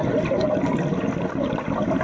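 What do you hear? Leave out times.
Scuba diver breathing through a regulator underwater.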